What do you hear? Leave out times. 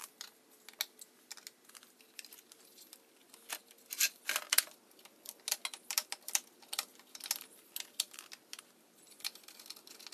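Scattered light clicks and taps of a hand screwdriver and small screws working into the metal motor plate and plastic housing of a battery mower as it is reassembled.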